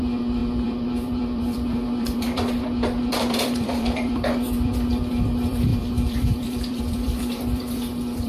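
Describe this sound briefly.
Banana-leaf wrapper of a budbud balanghoy (cassava cake) rustling and crackling as it is peeled.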